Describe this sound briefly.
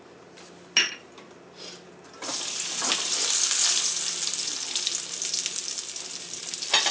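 Snow peas sizzling in hot oil in a wok, starting with a burst as they hit the pan, with the clicks and scrapes of a spatula stirring them against the wok.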